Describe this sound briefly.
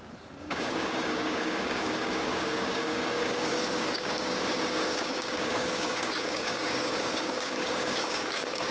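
Brother laser printer running.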